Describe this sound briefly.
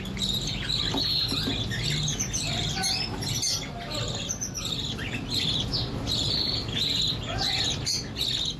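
Parrot nestlings in a wooden nest box cheeping.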